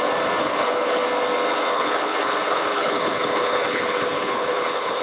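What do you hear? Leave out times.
Weinig four-sided planer-moulder running, its cutter spindle motors spinning with a steady hum and several held tones over a hiss.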